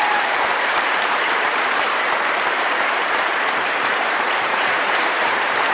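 An audience applauding: a steady, sustained round of clapping.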